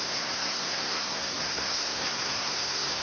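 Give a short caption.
Small forest stream flowing: a steady, even rush of water.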